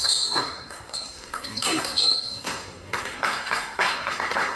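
A table tennis ball clicking off the bats and pinging on the table during a fast rally that ends about one and a half seconds in. This is followed by a stretch of clapping and voices from the hall.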